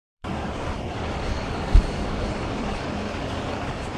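The sound cuts in abruptly about half a second in: diesel goods trucks running and pulling past close by, a steady engine rumble. A single sharp low thump comes about two seconds in.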